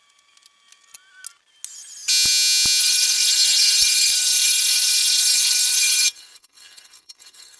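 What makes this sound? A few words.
buzz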